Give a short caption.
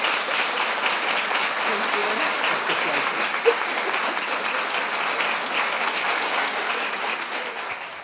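Audience applauding.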